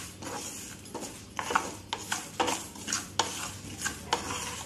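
Wooden spatula stirring and scraping whole spice seeds around a nonstick pan as they roast: repeated, irregular scraping strokes with the seeds rustling against the pan.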